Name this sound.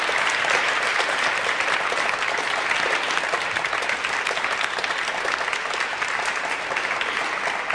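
applause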